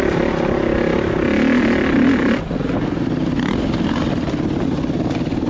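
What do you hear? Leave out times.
Dirt bike engine running steadily under the rider while trail riding, its note rising and falling with the throttle, with some clatter over the rough ground.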